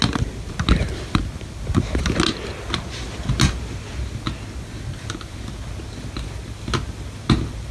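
Scattered sharp clicks and taps at irregular intervals as a screwdriver works the terminal screws on a fire-alarm strobe's metal mounting plate and the small metal parts and wires are handled.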